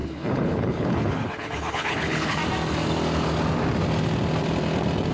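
Motorcycle engine running under way, with wind rushing over the microphone. About one and a half seconds in there is a brief rising horn-like tone.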